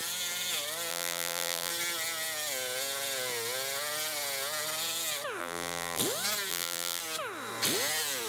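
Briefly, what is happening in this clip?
Pneumatic angle grinder with a sanding disc roughing up a plastic bumper cover: a steady whine over air hiss, its pitch wavering as the disc is pressed into the plastic.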